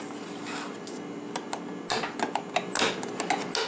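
Steel butter knife scraping and clicking against the rim of stacked tin tuna cans as it folds down the lip of a thin aluminum can-sheet disc. Faint scraping at first, then a run of sharp ticks from about halfway, with a few louder clicks.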